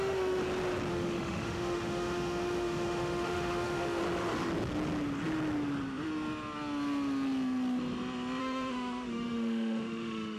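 Onboard sound of a superbike's inline-four engine at high revs under heavy wind rush. About five and six seconds in, the rider rolls off and downshifts, each shift giving a brief jump in engine pitch. The engine then winds down on engine braking into a corner while the wind noise eases.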